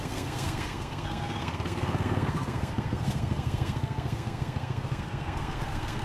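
Motor scooter engine passing close by, its low rumble swelling about halfway through and then easing, over the steady noise of a street market.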